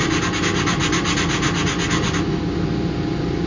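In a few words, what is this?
pastel pencil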